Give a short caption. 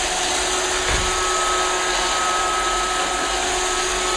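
iRobot Roomba robot vacuum running: a steady whirr of its vacuum motor and brushes with a constant high whine, and a few short knocks along the way.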